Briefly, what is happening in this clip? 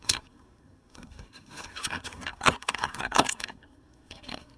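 A ring of keys jangling together with small clicks and rattles of the lock hardware being handled.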